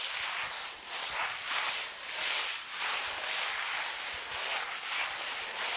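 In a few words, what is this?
plastering float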